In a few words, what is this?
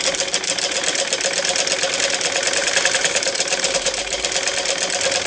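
sewing machine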